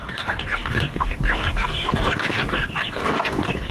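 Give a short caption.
A flock of young Red Ranger meat chickens calling in a chicken tractor, many short high clucks and peeps overlapping.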